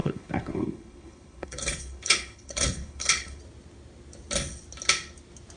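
Harbor Breeze Coastal Creek ceiling fan's pull-chain switch being worked: three pulls, each giving a pair of sharp clicks about half a second apart.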